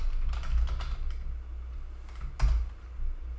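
Computer keyboard being typed on: a quick run of keystrokes, then a few scattered single keys, one louder key strike a little before two and a half seconds in.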